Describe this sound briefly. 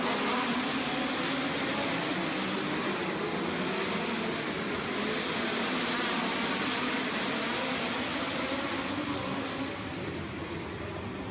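A pack of midget race cars running laps on an indoor dirt track, their engines blending into one loud continuous drone that echoes in the arena.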